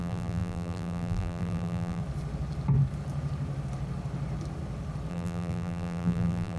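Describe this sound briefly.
Kitchen handling sounds: scattered clinks and knocks of utensils, cookware and a bottle being picked up and set down.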